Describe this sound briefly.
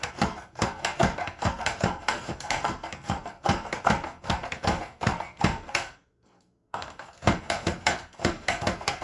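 Red bell pepper quarters being sliced in a Pampered Chef Rapid Prep Mandoline.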